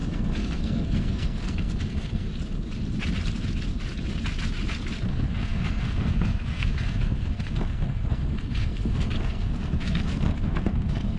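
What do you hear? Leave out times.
Steady wind rumble on a moving bike-mounted microphone, over a dense crackle of 1990s mountain-bike tyres rolling on a gravel trail strewn with dry fallen leaves.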